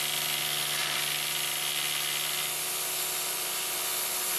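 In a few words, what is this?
pressure washer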